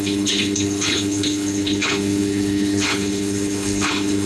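Small, soft scattered ticks as a pinch of dried parsley is sprinkled into a plastic mixing bowl, over a steady low hum.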